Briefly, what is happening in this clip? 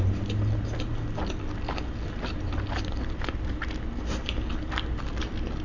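A person chewing food close to the microphone: faint, repeated small crunches and mouth clicks.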